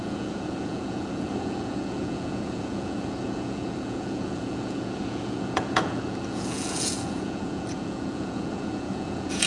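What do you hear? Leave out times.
A hand stirring through a plastic box of loose metal screws and bolts.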